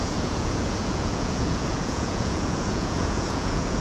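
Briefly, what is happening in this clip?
Swollen, muddy river rushing steadily past the bank, with wind buffeting the microphone.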